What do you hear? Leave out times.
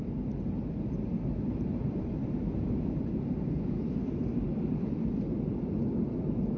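Steady cabin noise of a jet airliner in flight, the low rush of engines and airflow heard from inside the passenger cabin.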